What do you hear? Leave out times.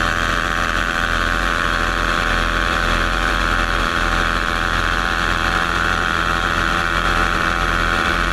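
Paramotor engine running steadily in flight.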